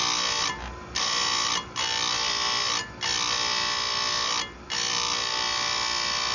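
Chainsaw chain grinder's abrasive wheel grinding a cutter tooth of the chain in about five loud, high-pitched screeching passes, with short breaks between them, sharpening the tooth.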